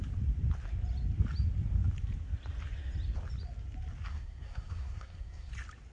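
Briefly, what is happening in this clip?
New Holland TS90 tractor's diesel engine idling with a steady low rumble, with a few faint clicks over it.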